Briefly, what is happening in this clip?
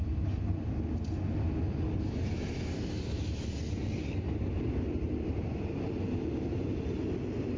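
Passenger coaches of an arriving express train rolling slowly past the platform: a steady, loud rumble of wheels on the rails.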